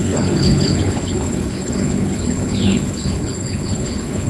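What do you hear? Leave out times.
Insects calling: a steady high-pitched trill.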